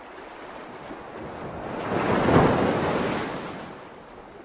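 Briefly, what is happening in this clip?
Sea waves washing in.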